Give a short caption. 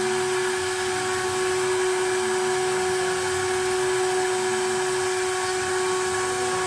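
CNC wood lathe's high-speed carving spindle running with a steady whine as it cuts spiral grooves into a wooden baluster.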